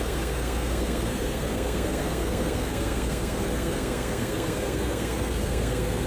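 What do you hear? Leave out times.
Steady rushing background noise of a workshop, with a faint steady hum and no distinct tool strikes or clicks.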